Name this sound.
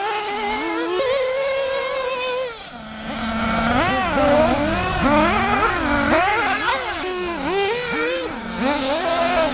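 RC nitro engine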